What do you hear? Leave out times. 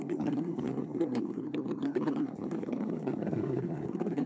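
Scuba diver breathing through a regulator underwater.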